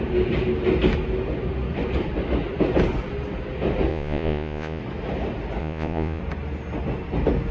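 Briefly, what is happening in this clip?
Electric commuter train heard from inside the car as it pulls out of the station and gathers speed. The motors give a faint whine that climbs slowly in pitch over a low rumble, and the wheels clack irregularly over rail joints and points.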